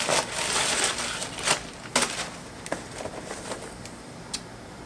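Brown packing paper crumpling and rustling as it is pulled out of a cardboard box, loudest for about two seconds near the start, followed by a few short clicks and knocks of cardboard being handled.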